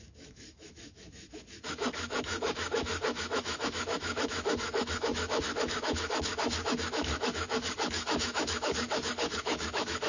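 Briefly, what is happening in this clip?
Hand saw cutting through wood with quick, steady back-and-forth strokes.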